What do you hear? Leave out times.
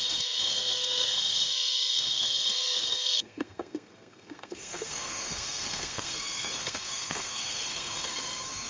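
Workshop power tools shaping wooden parts in turn: a Ferm bench belt sander running with wood pressed to the belt.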